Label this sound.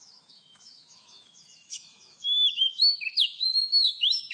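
songbird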